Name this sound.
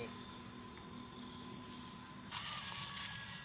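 hammer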